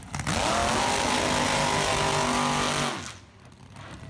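Drag car's engine revving hard for a burnout. It rises quickly about half a second in, is held at high revs, very loud, for nearly three seconds, then drops back to a lower idle.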